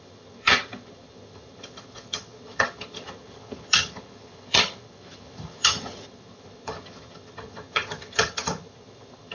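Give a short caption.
A dozen or so separate sharp clicks and taps from handling the computer's RAM chips: DIP chips being pulled from and pressed into their sockets on the Apple II Plus motherboard and set down on the wooden desk.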